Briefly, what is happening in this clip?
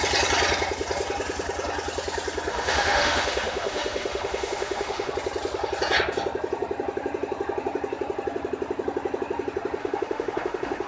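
Engine-driven circular sawbench running steadily while its blade rips along a log, the cutting noise rising and falling as the log is fed.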